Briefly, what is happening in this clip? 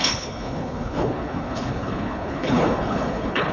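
Steel tooling of a hydraulic rim-straightening machine clinking and scraping as the tip holders and punches are handled and set in place.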